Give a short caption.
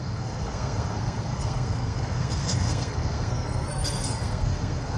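Steady low rumble of a motor vehicle's engine moving slowly through a crowd, over the murmur of many voices.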